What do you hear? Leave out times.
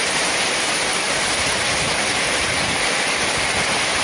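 Heavy rain falling steadily, a dense even hiss with no thunder.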